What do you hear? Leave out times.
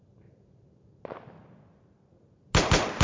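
Rifle gunfire.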